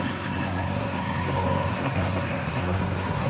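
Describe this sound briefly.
JCB 3DX backhoe loader's diesel engine running.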